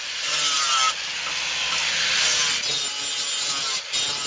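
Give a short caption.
Angle grinder with a sanding disc shaping and smoothing a wooden knife handle: a steady scratchy rasp of abrasive on wood over the motor, its pitch wavering with the pressure.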